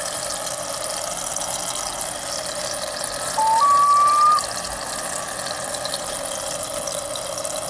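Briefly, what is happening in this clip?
Homedics Soothing Sounds machine playing a steady running-water nature sound through its small speaker.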